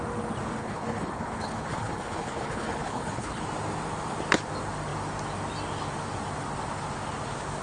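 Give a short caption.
Steady outdoor background noise with a low hum, broken by three sharp clicks.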